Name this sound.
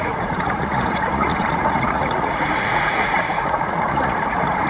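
scuba regulator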